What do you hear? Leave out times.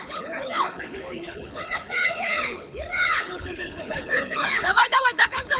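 Crowd of children at the ringside shouting and cheering, many high-pitched voices yelling over one another throughout.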